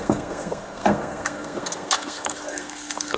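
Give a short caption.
Rustling and handling noise of papers and clothing against a body-worn camera.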